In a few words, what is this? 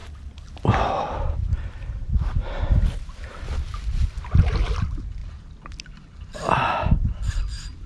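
breathing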